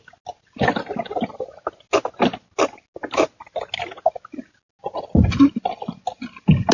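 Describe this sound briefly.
Irregular knocks, taps and scrapes against the hull of a small wooden fishing boat as a fisherman works a handline, taking fish off the hook and handling line and bait. A few louder thumps are spread among the clicks.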